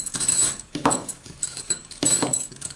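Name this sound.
nails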